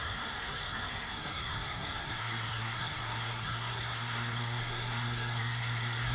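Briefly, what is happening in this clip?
Pushback of an Airbus A350-900: a steady jet-engine hiss and whine, mixed with the pushback tractor's engine running.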